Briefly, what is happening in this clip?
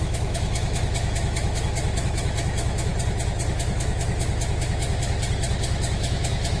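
Caterpillar crawler bulldozer's diesel engine running with a deep, uneven low sound as it works in mud.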